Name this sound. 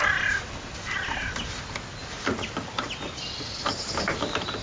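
coolant reservoir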